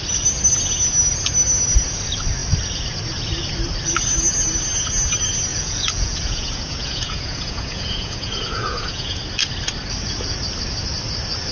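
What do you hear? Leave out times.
Forest birds chirping over a steady high-pitched insect drone.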